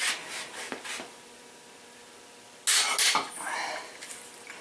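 Socket and extension being worked on a connecting rod bolt: light metal scraping, then two sharp metal clicks about a third of a second apart, followed by brief rubbing.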